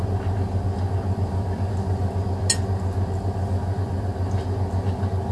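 A steady low hum in a small room, with one short sharp click a little before the middle.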